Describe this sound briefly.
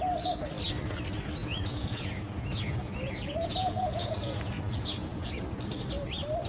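Small birds chirping constantly.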